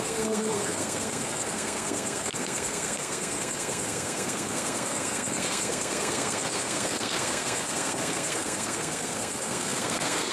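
Crickets chirping in a steady, fast, high trill, faint. There is a sharp click about two and a half seconds in, and rustling near the end.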